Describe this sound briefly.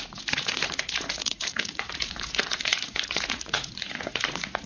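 Crinkly plastic packaging of a pack of cotton pads being handled and squeezed close to a binaural microphone.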